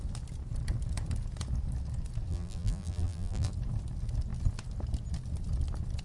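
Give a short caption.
Wood fire burning in a fireplace: a steady low rumble from the flames under frequent sharp crackles and pops from the logs.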